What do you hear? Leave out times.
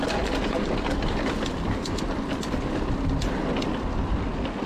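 Mountain bike rolling over a rough dirt and stone trail, heard through an action camera's microphone: heavy wind rumble and tyre noise with scattered clicks and rattles.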